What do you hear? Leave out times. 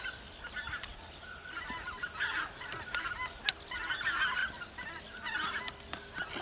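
Greater white-fronted geese in flight calling in a quick, repeated series of high honks.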